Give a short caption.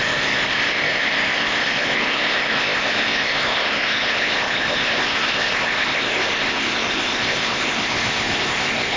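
Band sawmill running with its band blade cutting lengthwise through a large log: a steady, unbroken hissing whine of blade and machine.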